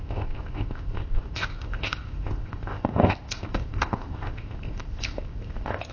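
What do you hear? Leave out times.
Close-miked biting and chewing of a baked egg-and-scallion pastry: crisp crunches and wet mouth sounds, over and over.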